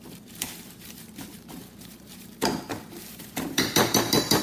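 Spoon working through marinated chicken in a stainless steel bowl, with soft scattered clicks and a single knock a little past halfway. Near the end comes a quick run of about seven ringing metallic taps, the spoon knocked against the bowl's rim.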